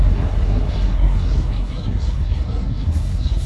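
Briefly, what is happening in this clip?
Songbirds chirping in many short high calls over a steady low rumble of city traffic.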